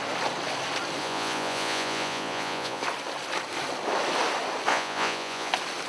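Wind and sea noise on the deck of a sport-fishing boat in rough water, a steady rush with a faint low hum underneath and a few light knocks.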